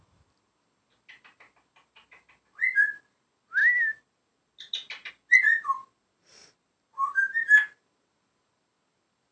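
African grey parrot whistling and chattering: short whistled notes that rise and fall, mixed with quick clicky sounds, in a run of bursts that stops a couple of seconds before the end.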